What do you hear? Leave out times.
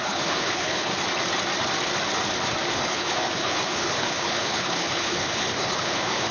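AFT MH100 hydraulic trencher on an excavator cutting through reinforced concrete: the digging chain's teeth make a steady, loud noise over the running excavator engine.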